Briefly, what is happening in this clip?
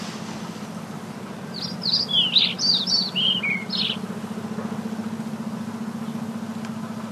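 A car pulling away and driving off.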